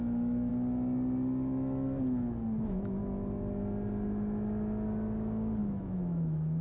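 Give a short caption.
Acura Integra GS-R's 1.8-litre DOHC VTEC four-cylinder through an aftermarket Yonaka exhaust, heard from inside the cabin.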